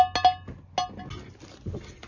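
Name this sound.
pan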